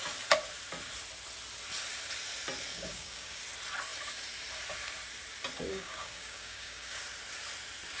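Curry-seasoned oxtail pieces sizzling in oil in an enamelled cast-iron pan while being stirred and turned with a wooden spatula, with a steady sizzle and scattered knocks of the spatula against the pan, the sharpest about half a second in.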